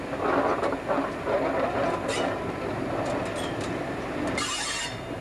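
Passenger coaches of a passing train rolling round a curve, a steady rumble with irregular clicks and knocks from the wheels on the rails. A brief hiss about four and a half seconds in.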